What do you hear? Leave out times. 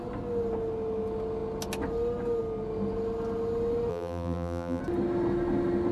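CAT D6 bulldozer running under load while pushing and turning, with a steady engine note and a whine that wavers up and down in pitch.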